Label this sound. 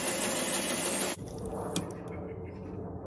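sewing machine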